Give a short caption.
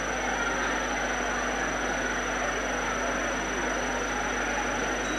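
Steady background hiss.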